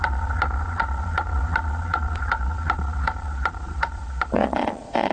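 A clock ticking evenly, about two and a half ticks a second, over a low hum. Near the end a rising sound leads into a loud buzzing rattle, the loudest sound here.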